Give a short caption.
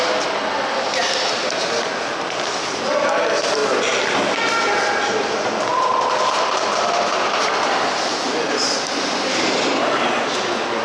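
Indistinct voices of people talking in the background, coming and going, with a few small knocks.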